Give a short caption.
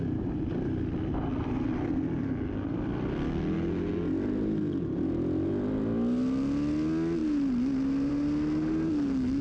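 Motorcycle engine running at road speed with heavy wind noise on the microphone.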